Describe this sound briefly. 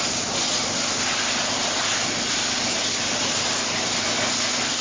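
Densin high-pressure washer spraying a jet of water against steel grating: a steady hiss of spray with a faint steady hum underneath.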